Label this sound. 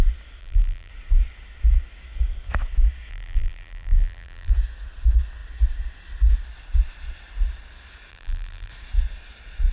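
footsteps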